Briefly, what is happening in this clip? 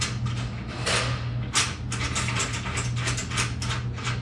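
Vertical blind headrail being fitted at the window.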